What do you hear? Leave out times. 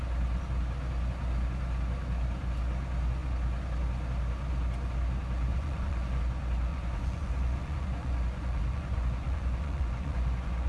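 Steady low rumble of a vehicle's running engine heard from inside the cab.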